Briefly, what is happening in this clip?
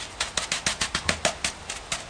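Gloved hand patting wet fine pumice-concrete mix onto a concrete dome: runs of quick, irregular pats, with rubbing scrapes in between.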